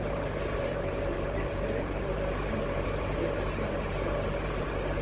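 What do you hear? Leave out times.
Subway train running: a steady rumble and rattle of the car in motion.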